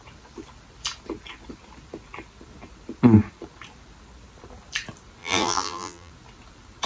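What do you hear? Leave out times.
Close-miked eating sounds: wet chewing of a sauce-soaked boiled egg, with scattered mouth clicks and smacks.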